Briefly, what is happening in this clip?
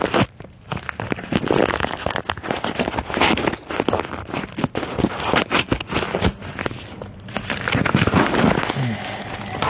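A paper mailing envelope being torn open and handled: irregular crinkling, rustling and tearing of paper and packaging, with many small sharp crackles.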